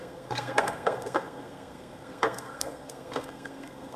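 Light plastic clicks and taps of Beyblade spinning-top parts being handled and fitted together on a table, a few scattered small knocks.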